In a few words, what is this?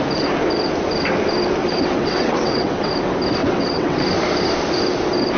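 cricket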